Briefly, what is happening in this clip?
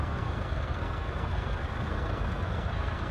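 Engines of several vintage Volvo BM tractors running at low revs as they drive slowly past one after another, a steady, overlapping chugging with a strong low rumble.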